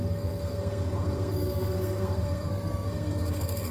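CNC milling machine spindle running steadily with a constant hum and a steady whine, spinning a white plastic workpiece against a fixed lathe-style cutting tool. A short whine rises, holds and falls again about a second in, as a machine axis moves the workpiece down.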